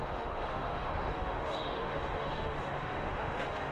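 Wind rushing steadily over the microphone outdoors, with faint distant voices beneath it.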